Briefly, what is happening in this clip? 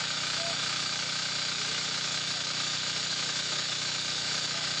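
Small engine-driven power unit running steadily, with a constant high whine over the engine noise.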